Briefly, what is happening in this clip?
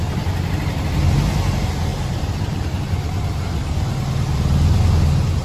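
Dune buggy engine running as the buggy drives along a rough dirt track, heard from on board, a steady low rumble that swells a few times.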